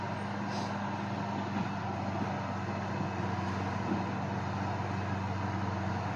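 Caterpillar 12G motor grader's diesel engine running at a steady, even pitch as the machine creeps forward.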